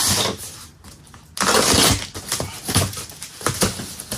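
Shredded paper packing fill rustling and crackling in short bursts as it is pushed into a cardboard box, along with the cardboard being handled.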